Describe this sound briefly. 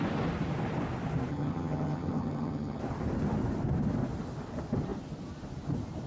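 Thunder over steady heavy rain.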